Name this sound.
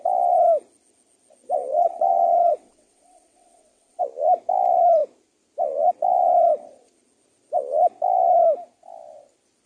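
dove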